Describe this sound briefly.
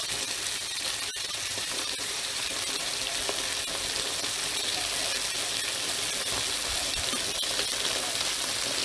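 Salmon steaks and vegetables sizzling in an aluminium foil tray on a grill: a steady, loud hiss with a few faint crackles.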